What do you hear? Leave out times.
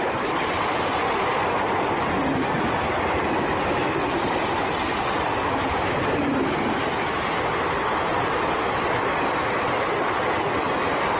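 An express train's passenger coaches pass at speed close by, the wheels clattering over the rail joints in a loud, steady rush.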